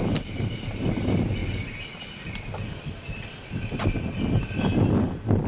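Passing train, its wheels squealing on the rails in a steady high-pitched squeal over the rumble of the wheels, with scattered clicks as they cross the rail joints; the squeal fades near the end.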